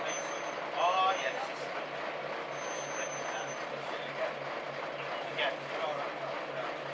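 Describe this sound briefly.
Bus interior: the diesel engine's note falls as the bus slows.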